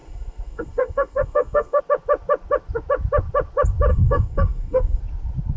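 Greater roadrunner calling: a rapid run of about twenty short, pitched notes, about five a second, lasting about four seconds, over wind rumble on the microphone.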